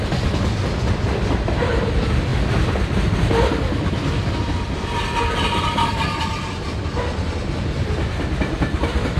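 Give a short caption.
Freight train of centerbeam flatcars loaded with lumber rolling past close by: a steady rumble with the clickety-clack of wheels over the rail joints. Short squeals rise above it now and then.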